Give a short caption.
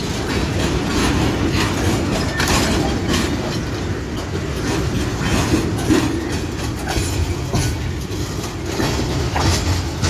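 Freight train of kerosene tank wagons rolling past close by: a low rumble with steel wheels clicking over the rail joints.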